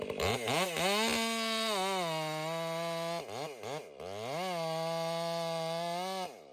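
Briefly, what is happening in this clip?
Large chainsaw cutting into a redwood trunk, its engine pitch wavering up and down as the bar bogs and frees in the wood.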